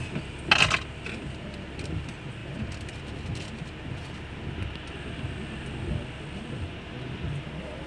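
Steady low rumble of a car cabin, with a short, loud burst of noise about a second in and a few faint clicks.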